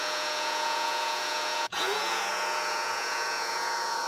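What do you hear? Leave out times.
Teande 2300 PSI electric pressure washer running with its motor and pump whining steadily under the hiss of spray, as the stock soap applier lays soap onto the car.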